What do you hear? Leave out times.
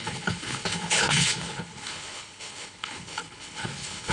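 Handling noise as thick 10 mm earth cable is wound around a length of copper pipe by gloved hands: scattered light clicks and taps with short rubbing scrapes.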